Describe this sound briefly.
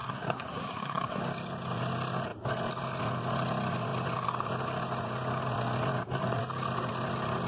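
Scroll saw running, its fine No. 3 blade cutting through a stack of soft wood and plywood backing.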